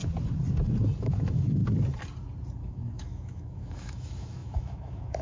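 Steady low hum of a car heard from inside the cabin, with a cluster of knocks and rustles from about a half to one and a half seconds in and a couple of faint clicks later.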